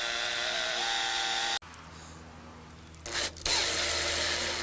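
Cordless drill driving self-tapping screws, its motor whining steadily, stepping up slightly in pitch about a second in, then stopping abruptly. After a pause the drill runs again in a short burst, then a longer run near the end.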